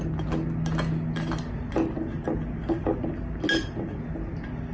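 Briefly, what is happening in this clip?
Metal spoon clinking and scraping in a glass bowl of cereal and milk while scooping spoonfuls, with scattered small clicks.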